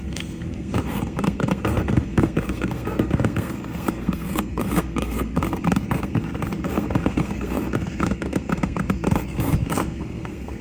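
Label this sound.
scratching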